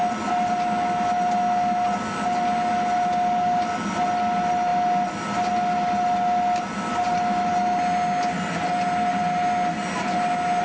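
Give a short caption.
Hydraulic forging press running with a steady, high-pitched whine from its pump and motor while its dies squeeze a red-hot Damascus steel billet.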